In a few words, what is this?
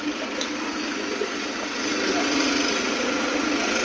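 motor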